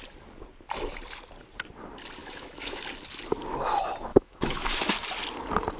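A fish splashing at the water surface right beside a boat as it strikes at a lure, in several bursts of splashing. A sharp knock comes just before the last splash.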